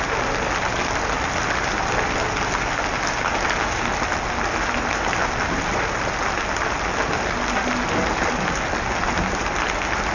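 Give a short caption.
A steady, even crackling hiss with no clear events in it, like light rain or distant applause.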